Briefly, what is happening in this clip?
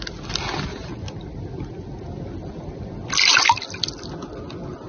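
A zander being released by hand into shallow river water: faint small water sounds.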